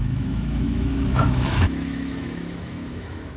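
A motor vehicle's engine running as a low, steady hum, with a short hissing scrape about one and a half seconds in; the hum then drops off suddenly, leaving a fainter one.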